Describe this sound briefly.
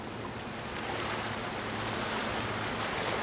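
Steady rushing and churning of water from a motor yacht's wake and surf in the inlet, with a low engine hum underneath.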